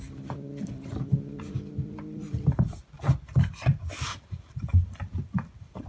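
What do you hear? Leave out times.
Dog vocalising in play.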